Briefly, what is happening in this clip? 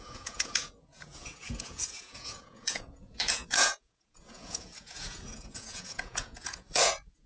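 Sharp metallic clicks from a FED-2 rangefinder camera's mechanism and body parts as it is handled, coming at irregular intervals, some in quick pairs, with softer rattling in between.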